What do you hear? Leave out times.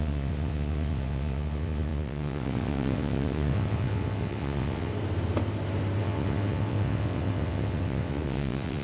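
Heavy truck's diesel engine running under engine braking on a long downhill, heard from inside the cab. The engine note shifts in steps a few times.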